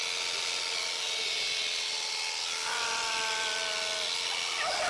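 Electric sheep-shearing handpiece running steadily as it cuts through an Icelandic sheep's fleece: a constant motor hum with a hissing buzz from the cutter. A short steady tone sounds about halfway through.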